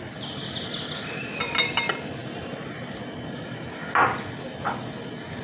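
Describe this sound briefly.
A glass bowl set down on a hard countertop and its plastic lid lifted off.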